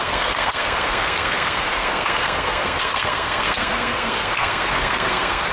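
Shallow rocky stream rushing steadily. Footsteps on a stony path strewn with dry leaves give short, sharp scuffs and clicks at an uneven pace, about one a second.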